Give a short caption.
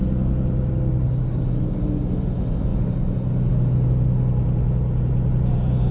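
Truck engine running steadily with road noise, heard from inside the cab while driving at a constant pace.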